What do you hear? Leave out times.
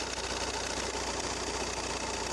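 Opel 1.9 CDTI four-cylinder common-rail diesel engine running steadily at idle.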